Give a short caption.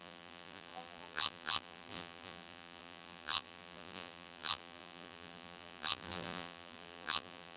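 Sparse, sharp clicks of a computer mouse and keyboard used to edit text: about seven distinct clicks at irregular intervals, with a few fainter ones between.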